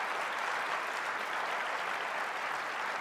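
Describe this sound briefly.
Large audience in an auditorium applauding steadily.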